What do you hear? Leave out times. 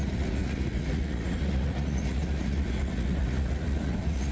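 Freight train of covered hopper cars and tank cars rolling past slowly at close range: a steady rumble of wheels on rail.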